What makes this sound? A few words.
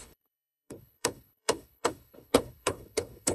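knocking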